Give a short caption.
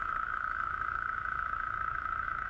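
Paramotor engine and propeller running steadily in cruising flight, heard from the pilot's head-mounted camera as a constant high drone over a low rumble.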